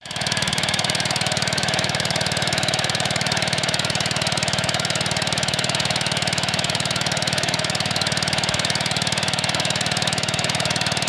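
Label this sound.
boat engine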